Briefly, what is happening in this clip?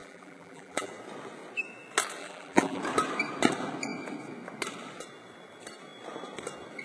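Badminton racket strings striking a shuttlecock in sharp cracks at irregular intervals, mixed with brief squeaks of court shoes on the floor, ringing in a large hall.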